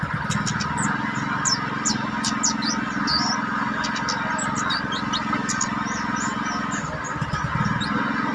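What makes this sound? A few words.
orange-headed thrush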